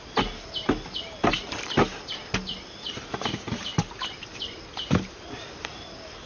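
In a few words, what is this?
digging tool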